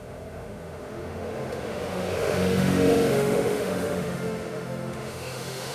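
A motor vehicle's engine going past, growing louder to a peak about halfway and then slowly fading.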